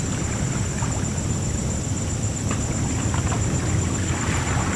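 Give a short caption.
Lakeshore ambience: a constant high insect buzz and a low wind rumble.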